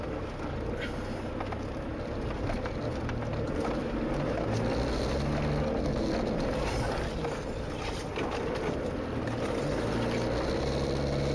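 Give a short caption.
Inside the cabin of an off-road 4x4 crawling over a rocky track: the engine runs low and steady, under scattered knocks, rattles and creaks from the body and suspension as it rolls over the stones.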